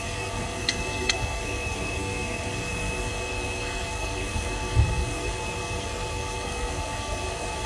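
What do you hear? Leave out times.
Blacksmith lapwings giving their metallic, clinking alarm calls at an African harrier hawk.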